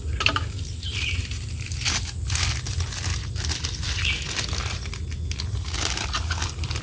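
Irregular crackling and rustling, a rapid scatter of short crackles over a steady low rumble.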